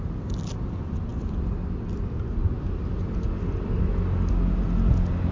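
Steady low rumble that grows louder about four seconds in, with one sharp click about half a second in.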